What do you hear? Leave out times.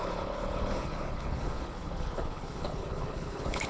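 Motorcycle engine running as the bike rides along, under a steady rushing road noise.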